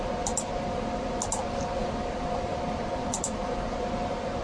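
A few faint computer mouse clicks, scattered over several seconds, over near-silent room tone with a faint steady hum.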